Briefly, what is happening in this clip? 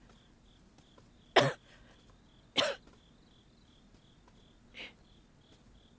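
A person coughing: two quick coughs.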